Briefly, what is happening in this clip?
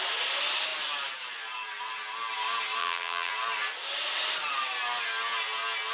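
Metabo 1700-watt angle grinder with a no-name curved grit-40 flap disc, surface-grinding a weld seam flat on steel plate.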